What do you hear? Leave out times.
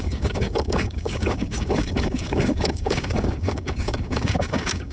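A hand-turned 3/8 tap in a T-handle tap wrench cutting threads into a metal part held in a lathe chuck: faint, irregular clicks and scraping.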